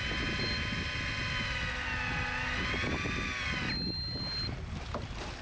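Electric fishing reel's motor winding in a hooked fish from deep water: a whine that wavers in pitch as the fish shakes its head, cutting off sharply about four seconds in. A short high beep follows, over a steady low rumble of wind, water and boat.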